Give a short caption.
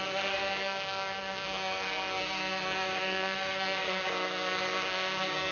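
Tarot X8 coaxial octocopter's eight electric motors spinning DJI 1552 propellers in flight, a steady multi-toned buzz.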